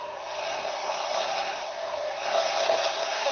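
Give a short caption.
Pulling tractor's engine run at full throttle while dragging a weight sled: a loud, rough noise that swells and dips.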